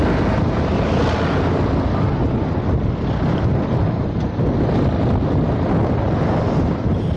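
Wind rushing over the microphone of a camera mounted on a moving motorcycle, loud and steady, with the sound of the vehicle riding underneath.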